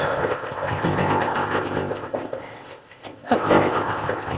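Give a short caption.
Poulan Pro push mower's small engine, running on fuel vapor with its air intake partly blocked by cardboard, runs steadily.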